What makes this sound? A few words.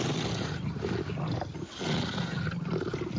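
lion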